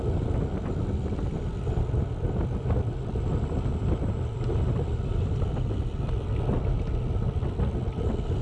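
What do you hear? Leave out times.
Wind buffeting the microphone of a GoPro Hero7 mounted on a moving road bike.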